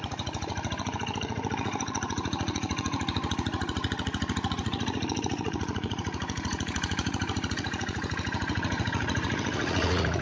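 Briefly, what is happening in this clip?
Kubota two-wheel hand tractor's single-cylinder diesel engine running under load, churning through flooded paddy mud.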